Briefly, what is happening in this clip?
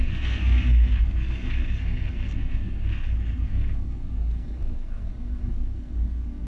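Honda CRX's four-cylinder engine running at low revs as the car rolls slowly, with heavy wind rumble on the microphone.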